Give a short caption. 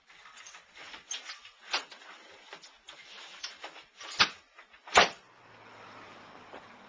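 Light knocks and shuffles of someone walking through a house.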